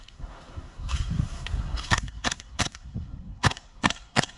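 Airsoft guns firing single shots: about eight sharp clacks in quick groups of two and three.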